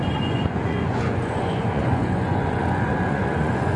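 Steady outdoor din with a traffic-like rumble, broken only by a couple of faint, short high whistle-like tones in the first second.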